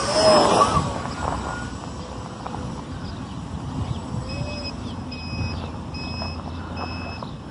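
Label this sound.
RC airplane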